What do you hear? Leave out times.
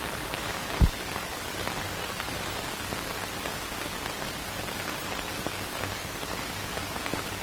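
Steady hiss and crackle of an old film soundtrack, with three brief low thumps.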